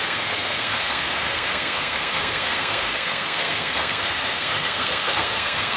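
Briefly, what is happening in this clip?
Small waterfall falling from a rock ledge into a shallow pool: a steady, even rush of splashing water.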